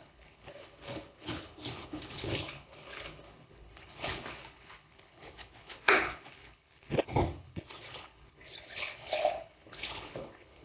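Dishes being washed by hand in a stainless-steel sink: water splashing, a sponge scrubbing, and irregular clinks and knocks of mugs, plates and pots.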